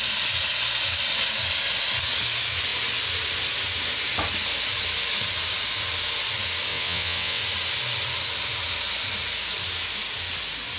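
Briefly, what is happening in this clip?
Minced meat and onions frying in a pan.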